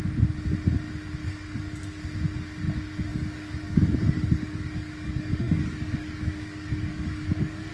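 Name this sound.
hum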